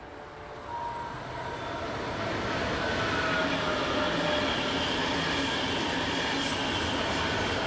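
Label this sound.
train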